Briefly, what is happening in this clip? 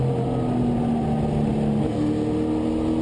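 Race truck's engine heard from inside the cab at racing speed.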